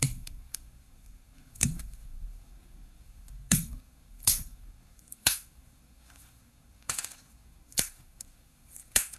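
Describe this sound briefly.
Steel nail clipper snipping through long gel nail extensions, cutting them down.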